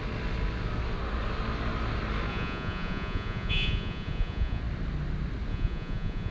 Miaoli County Government, 苗栗市 - In the Plaza
bird sound, Traffic sound